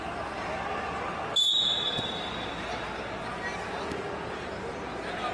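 Referee's whistle: one short, sharp blast about one and a half seconds in, signalling the restart of the wrestling bout, over the steady murmur of a crowd in a large gym.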